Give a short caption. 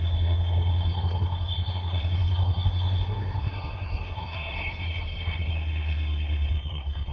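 Freight cars rolling slowly through a hump yard, their steel wheels squealing in several high, slowly wavering tones over a heavy low rumble.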